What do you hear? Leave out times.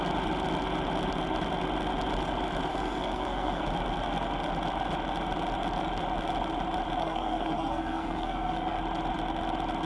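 Vehicle engine running steadily while on the road.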